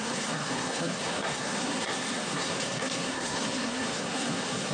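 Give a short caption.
Kitchen clatter: scattered light clicks and knocks.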